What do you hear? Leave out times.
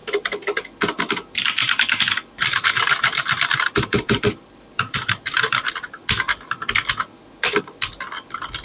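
Fast touch typing on an Armaggeddon SMK-9R RGB Falconet low-profile mechanical keyboard with linear Outemu Black switches. Rapid keystrokes come in dense runs broken by short pauses.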